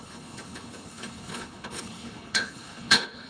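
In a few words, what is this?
hammer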